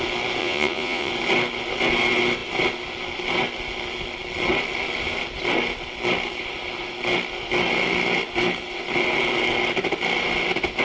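Frahm RC 300 table radio's speaker giving steady static and hiss with a whistling interference tone, tuned off a station, broken by frequent crackles and brief dropouts.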